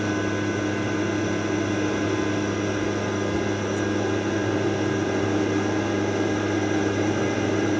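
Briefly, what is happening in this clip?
Soldering fume extractor's fan running steadily: an even rushing noise with a faint steady whine, as it draws air through its filter.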